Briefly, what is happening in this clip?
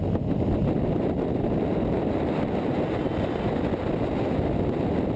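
Heavy wind rush on the microphone of a Honda CRF250L motorcycle ridden at speed, with the bike's single-cylinder engine running beneath it.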